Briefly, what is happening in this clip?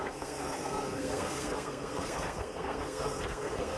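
Boat motor running steadily with a constant hiss of wind and water over it.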